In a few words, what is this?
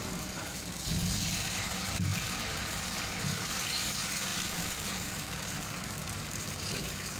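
frying food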